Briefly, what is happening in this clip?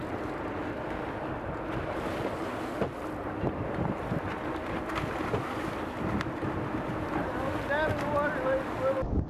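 Steady rush of churning seawater along a boat's hull and wind buffeting the microphone, over a steady hum from the boat's engine.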